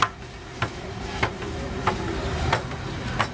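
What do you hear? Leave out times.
Steady low motor rumble of outdoor traffic or machinery.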